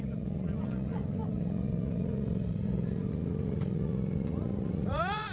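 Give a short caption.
Can-Am Outlander ATV engine revving up and down again and again while the quad is bogged in a deep mud rut.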